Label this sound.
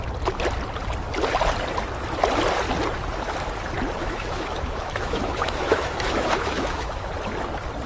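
drawing on paper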